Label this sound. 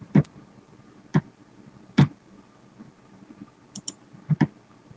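computer mouse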